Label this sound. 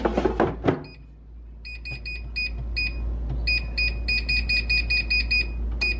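air fryer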